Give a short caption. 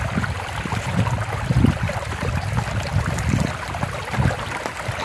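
A stream running steadily.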